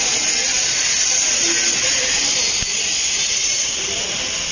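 TIG welding torch on a steel pipe joint, giving a steady high hiss.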